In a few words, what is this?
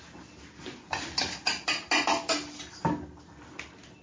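dishes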